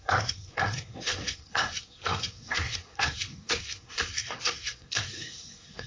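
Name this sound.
mortar and pestle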